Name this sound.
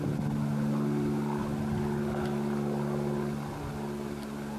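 engine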